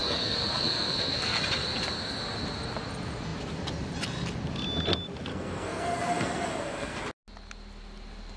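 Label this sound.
tram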